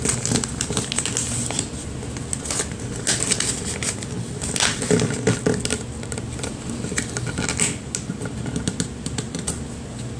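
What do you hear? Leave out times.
Origami paper being folded and creased by hand on a wooden table.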